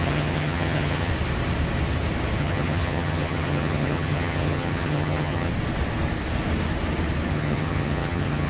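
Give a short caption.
Steady rushing of churning water, the propeller wash of a motor barge pulling out of a lock chamber, over a constant low rumble.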